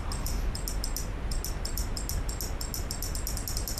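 Computer mouse button clicking repeatedly, light sharp clicks about four or five a second and coming faster toward the end, over a faint steady low hum.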